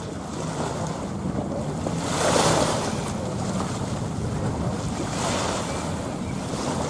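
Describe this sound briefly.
Wind buffeting the microphone over small waves washing on the shore.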